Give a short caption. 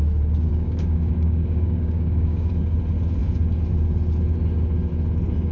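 Onboard sound of a British Rail Class 170 Turbostar diesel multiple unit under way, its underfloor diesel engine running with a steady low note.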